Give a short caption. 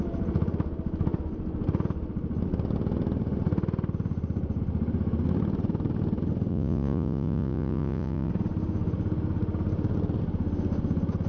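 Go-kart engine running at speed, heard from on board the kart, with a steady, even loudness throughout.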